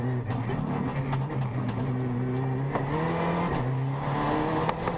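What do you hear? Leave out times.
Citroën rally car's engine heard from inside the cabin, driven hard on a stage. It rises in pitch again and again under acceleration and drops back at each gearchange or lift, with short knocks and rattles mixed in.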